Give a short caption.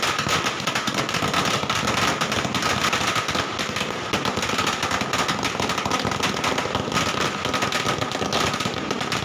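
A long string of firecrackers going off in a dense, unbroken run of rapid cracks, loud throughout.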